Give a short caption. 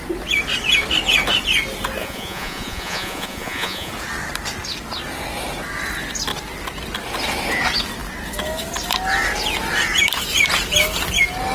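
Birds chirping and crows cawing outdoors.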